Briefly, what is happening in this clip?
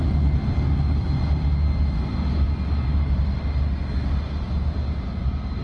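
A MiG-17's turbojet engine running at taxi power as the jet taxis, a steady rush with a high whine on top.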